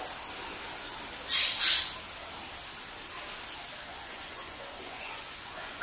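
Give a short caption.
Pet parrots squawking in short harsh calls.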